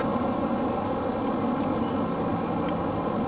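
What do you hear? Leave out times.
Steam locomotive working a train in the distance, a steady low rumble that swells gently.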